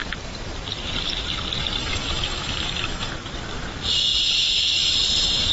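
A scuba diver breathing through a regulator, heard underwater: a soft crackle of bubbles, then a louder rush of exhaled bubbles about four seconds in that lasts over a second.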